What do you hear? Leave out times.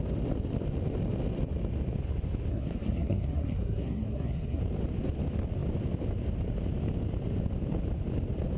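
Steady wind rush and engine drone from a KTM 990 motorcycle cruising at highway speed, picked up by a camera on the rider's helmet with the wind buffeting the microphone.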